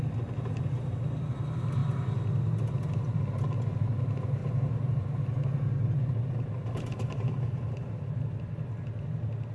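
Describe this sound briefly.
Steady low engine and road rumble inside a moving truck cab. It eases off as the truck slows.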